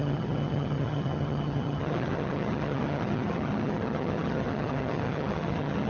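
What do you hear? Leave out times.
Shinkansen high-speed test train (JR East E956 ALFA-X) passing at speed.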